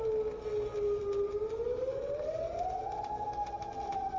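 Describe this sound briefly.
Tsunami warning siren wailing.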